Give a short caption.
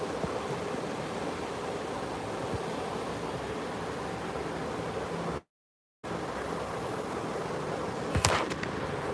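Steady hiss-like background noise in a live broadcast's audio, heard through a laptop speaker.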